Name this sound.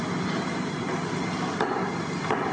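knocking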